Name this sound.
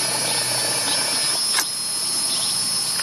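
insects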